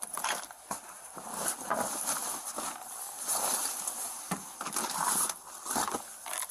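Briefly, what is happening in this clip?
Handling noise close to a body-worn camera: clothing rustle with scattered knocks and clicks as things are moved about in a car's open cargo area.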